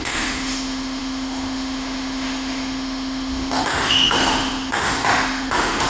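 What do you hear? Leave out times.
Table tennis rallies: the ball clicking back and forth off the bats and the table in quick exchanges.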